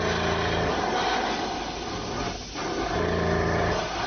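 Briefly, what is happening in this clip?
Airbrush spraying paint onto a crankbait, a steady hiss of air and paint.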